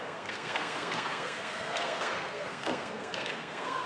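Ice hockey play: skate blades scraping and carving the ice, with sticks and the puck clacking in several sharp knocks.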